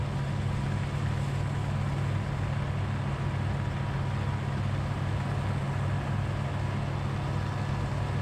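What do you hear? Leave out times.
Fendt Ideal 10T combine's 790 hp engine and threshing machinery running steadily under load while harvesting wheat, a deep drone with a thin steady whine above it.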